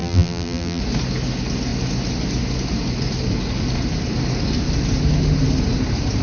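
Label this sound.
frying fish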